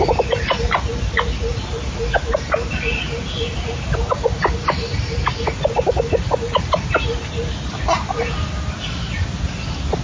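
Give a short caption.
Chicken clucking: runs of short, quick clucks coming again and again, faint, with a low steady tone underneath.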